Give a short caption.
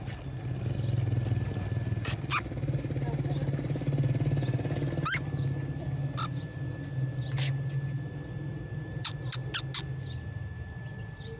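A cockatiel in a wire cage giving short, sharp chirps, singly and in quick runs of three or four, over a steady low rumble of road traffic.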